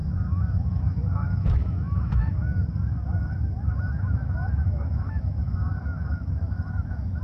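A flock of Canada geese honking in flight, many short overlapping honks throughout, over a steady low rumble. Two small knocks come about one and a half and two and a half seconds in.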